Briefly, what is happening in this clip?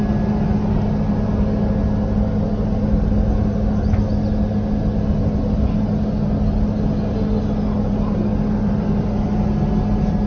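A steady mechanical drone, like a motor running, with an even low hum.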